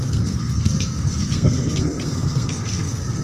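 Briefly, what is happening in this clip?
Rain falling steadily during a thunderstorm.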